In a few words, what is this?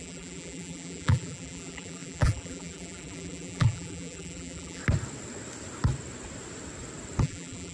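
volleyball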